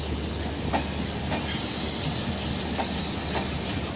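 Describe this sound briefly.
A departing train's coaches rolling past on jointed track, with wheels clicking over the rail joints and a thin high wheel squeal.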